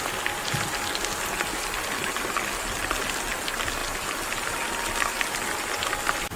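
Freshly roasted chicken and potatoes sizzling in a hot foil-lined roasting tray: a steady hiss with scattered light crackles, which drops suddenly near the end.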